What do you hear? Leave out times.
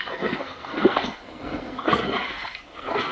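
Water splashing in irregular surges as an ATV drives through a water-filled hole on the trail.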